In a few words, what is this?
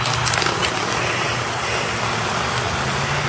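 ambient noise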